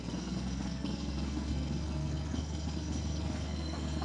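Heavy demolition machinery running steadily, with a fast, even mechanical hammering under the engine noise.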